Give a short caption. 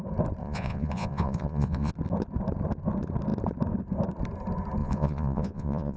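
Mountain-bike ride noise: a dense low rumble of wind and vibration with many sharp rattles and knocks as the bike runs down a rough dirt singletrack.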